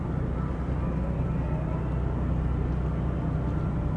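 Steady low engine rumble of a ship, with a constant hum of several low tones underneath.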